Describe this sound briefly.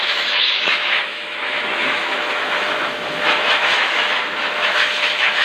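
Dog grooming blower forcing air through its hose into a wet, thick-coated dog's fur: a loud steady rush of air over a thin motor whine, swelling and dipping as the nozzle moves over the coat.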